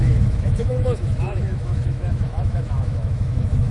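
A motor trike's engine idling steadily, a low even rumble, with faint voices over it.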